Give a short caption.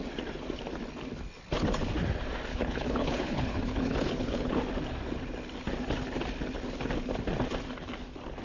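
A mountain bike descending a rough dirt singletrack: tyres rolling over dirt and loose stones, with the bike rattling over bumps, wind on the microphone and a steady low buzz underneath.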